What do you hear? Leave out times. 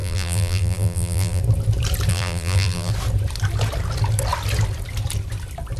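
Water trickling and splashing by hand in a basin during a bath, with scattered light clicks over a steady low rumble.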